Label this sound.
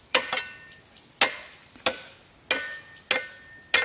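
wood striking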